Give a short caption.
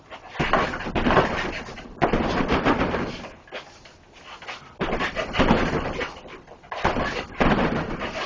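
Punches landing on a hanging heavy bag.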